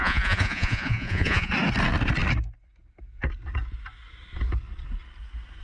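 Loud rustling and scraping of dry grass and gear close to the microphone of a firefighter's helmet camera, over a low rumble of movement and wind. It cuts off abruptly about two seconds in, leaving scattered knocks and the low rumble.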